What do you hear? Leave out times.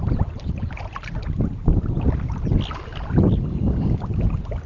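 Wind buffeting the microphone in uneven gusts, with water lapping and splashing close by.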